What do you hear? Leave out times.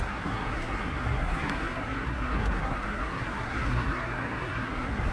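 Mazda ND Roadster driving with the top down: a steady low four-cylinder engine hum under wind and road noise.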